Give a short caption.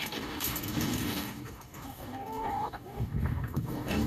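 Chickens clucking, with a few sharp clicks and knocks mixed in.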